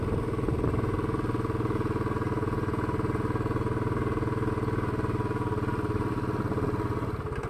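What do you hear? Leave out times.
Motorcycle engine running steadily while the bike is ridden along a road.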